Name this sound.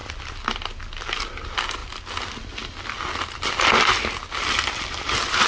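bubble wrap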